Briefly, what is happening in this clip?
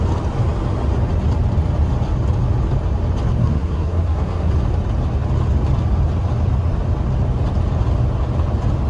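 Steady low rumble of a box truck driving on the highway, its engine and road noise heard from inside the cab, unbroken throughout.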